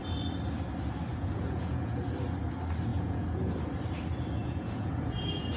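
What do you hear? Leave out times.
Steady low background rumble, with a few brief faint high-pitched tones over it.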